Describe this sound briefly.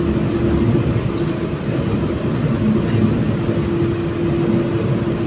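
Interior sound of an AM class electric multiple unit under way: a steady rumble of wheels on the rails with a constant hum running through it, and a few faint clicks.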